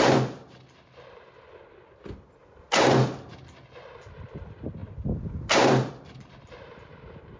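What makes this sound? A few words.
gunshot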